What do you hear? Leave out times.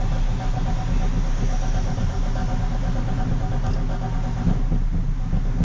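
A steady, loud low hum runs throughout. Over it come faint scratchy rubbing sounds of a tissue wiping the laptop's board with alcohol.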